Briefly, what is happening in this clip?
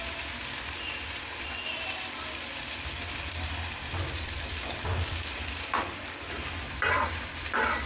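A spatula scraping and knocking irregularly against a karai as a mash of fish, onion and green chilli is stirred and fried, over a steady low sizzle.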